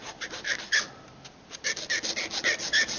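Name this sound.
needle file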